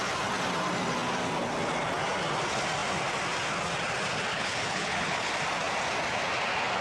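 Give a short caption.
Airbus A320's IAE V2500 turbofan engines during landing and rollout.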